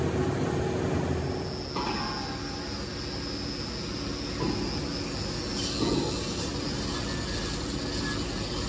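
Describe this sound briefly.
Factory workshop noise.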